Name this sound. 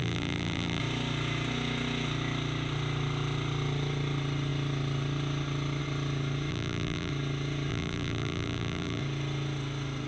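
ATV engine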